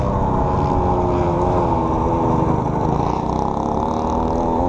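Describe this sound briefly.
KTM 65 two-stroke dirt bike engine being ridden hard.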